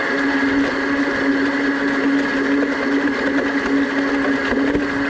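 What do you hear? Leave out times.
A scratch-built radio-controlled model speed boat's motor running at speed, heard from on board, with a steady tone over the hiss of water rushing past the hull.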